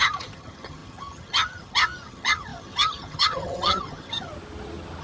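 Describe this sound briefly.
A dog yipping: one short high yelp.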